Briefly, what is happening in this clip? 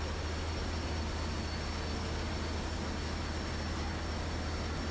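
Large inline multi-cylinder marine diesel main engine of a river passenger launch running, heard close up in its engine room. The sound is loud and steady, with a strong low drone and a thin high whine over it.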